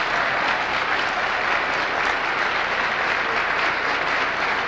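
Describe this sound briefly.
A large audience applauding, a steady, unbroken ovation.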